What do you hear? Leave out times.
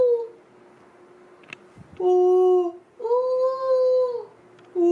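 Wind howling through an apartment.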